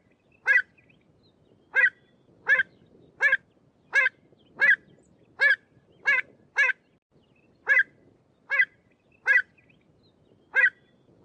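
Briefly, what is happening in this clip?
Pied avocet calling.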